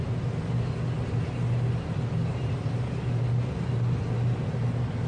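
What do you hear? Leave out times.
A steady low mechanical hum with an even hiss over it, running without a break.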